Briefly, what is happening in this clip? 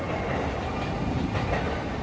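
JR Saikyo Line E233-series electric commuter train at the station: a low rumble under high, steady electric whines.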